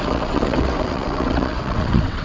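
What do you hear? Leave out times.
Mountain bike ridden down a leaf-covered dirt trail: tyres rolling over dry leaves and ground, the bike rattling over bumps, and wind buffeting the microphone as a steady rumble.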